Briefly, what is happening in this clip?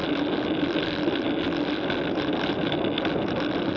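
Steady wind and road noise on a bicycle-mounted camera as the bike rolls along a road at about 30 km/h: an even, unbroken drone with a low hum running through it.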